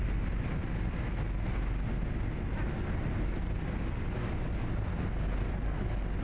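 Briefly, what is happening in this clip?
A boat's engines running steadily with a constant low rumble, mixed with the rush of churned water along the hull.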